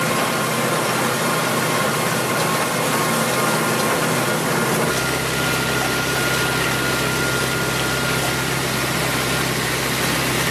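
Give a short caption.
Tractor engine running steadily under load while pulling an Elmer's six-row knife cutter through rows of red kidney beans, a continuous mechanical drone whose tone shifts a few times.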